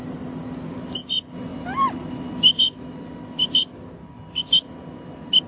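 Fire engine running its pump with a steady low drone while the hose sprays water. Over it, a bird chirps in short pairs about once a second, and one arched call comes about one and a half seconds in.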